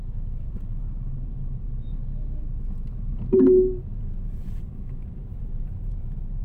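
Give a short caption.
Steady low rumble of a car's engine and road noise heard inside the cabin in slow traffic.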